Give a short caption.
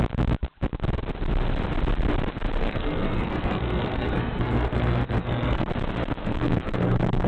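FPV quadcopter's electric motors and propellers running, heard loud and distorted as a steady hum through the drone's onboard camera audio, with many brief dropouts.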